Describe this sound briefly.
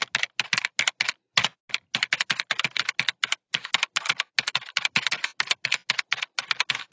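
Fine-tip pen tapping and scratching on sketchbook paper in rapid, irregular clicks as small circles are drawn one after another, with an occasional louder click.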